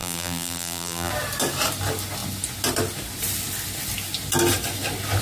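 Besan-and-soybean fritters sizzling steadily in hot mustard oil in a metal kadai. A spatula knocks and scrapes against the pan a few times as the fritters are turned.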